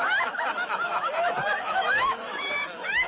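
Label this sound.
laughter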